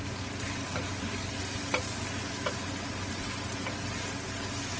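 Ground chicken and basil sizzling in a frying pan while a wooden spatula stirs and turns it, with a few light knocks of the spatula against the pan.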